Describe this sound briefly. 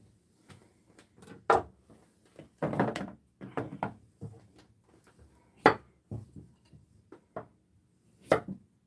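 Kitchen knife slicing a cucumber on a wooden cutting board.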